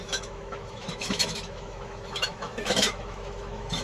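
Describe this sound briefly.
New Holland TM140 tractor engine running, heard from inside the cab while it drives over the field, with frequent irregular clinks and rattles from loose cab fittings and equipment jolting.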